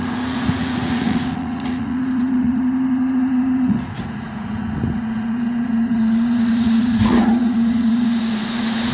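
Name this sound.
dump truck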